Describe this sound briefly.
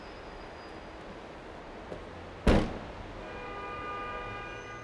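Parking-garage ambience with a low traffic rumble.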